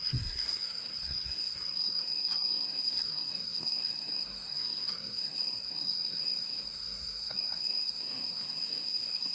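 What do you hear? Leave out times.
Insects droning in a steady high pitch.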